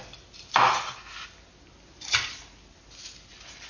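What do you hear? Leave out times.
Chinese cleaver chopping through a roast chicken onto a wooden cutting board.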